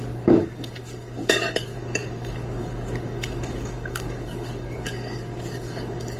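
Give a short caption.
Cutlery clinking against plates and bowls as people eat: scattered light clinks.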